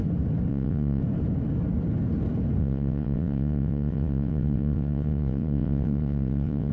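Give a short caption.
Jet airliner's engines at takeoff power, heard from inside the passenger cabin: a loud, steady roar as the plane leaves the runway and climbs away.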